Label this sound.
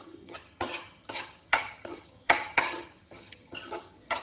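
spatula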